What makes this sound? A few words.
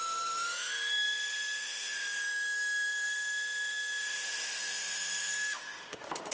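power driver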